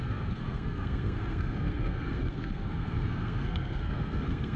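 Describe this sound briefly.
O-gauge model trains running on the layout track, a steady close-up rumble of wheels rolling on rail.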